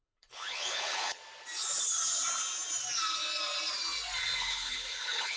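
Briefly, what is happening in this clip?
Makita 18V LXT sub-compact brushless 6-1/2-inch cordless circular saw spinning up with a rising whine.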